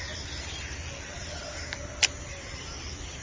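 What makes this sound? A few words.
crow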